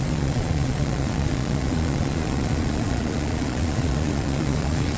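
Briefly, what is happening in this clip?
Heavy diesel engine of a wheel loader with a tyre handler, running steadily with a low drone.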